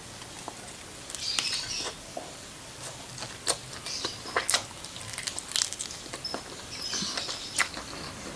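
Close-miked eating sounds of rice and fried shrimp being chewed: soft chewing with scattered sharp smacks and clicks of the mouth.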